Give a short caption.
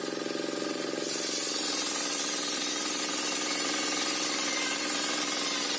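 Belt-driven bench circular saw (serkel) ripping waru wood: the saw's motor runs steadily under the hiss of the blade cutting through the timber.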